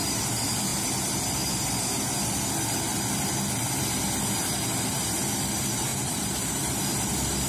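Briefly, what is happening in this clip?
BAE Hawk jet's Rolls-Royce Turbomeca Adour turbofan running steadily: a constant loud rush with a high whine held on top.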